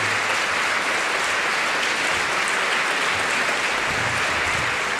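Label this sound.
audience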